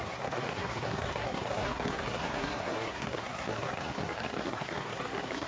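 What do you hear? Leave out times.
Rain drumming on a tent's fabric, heard from inside the tent.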